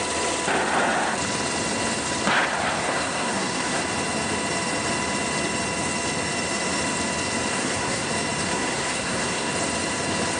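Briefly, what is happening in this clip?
AH-64E Apache helicopter in flight: a steady drone of turbine whine and rotor noise, with several high whining tones held throughout.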